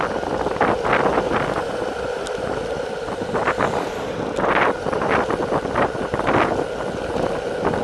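Wind rushing over the microphone of a camera on a road bike descending at speed, coming in irregular gusts over a steady hum of tyres rolling on asphalt.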